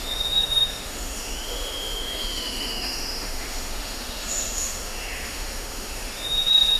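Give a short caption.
Forest birds calling.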